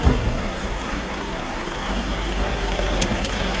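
Steady outdoor street noise with a low rumble and a brief thump just after the start.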